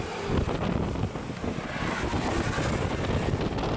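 Strong wind blowing across the microphone, an uneven rumbling noise heaviest in the low end.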